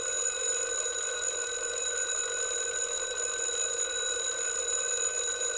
Sound effects > Objects / House appliances
ALRMClok-Blue Snowball Microphone, MCU Alarm Clock, Ringing, Classic Nicholas Judy TDC
A classic alarm clock ringing.
alarm, clock, ringing, Blue-brand, Blue-Snowball, classic